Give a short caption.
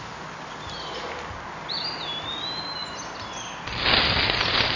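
Soft forest ambience with a few bird chirps.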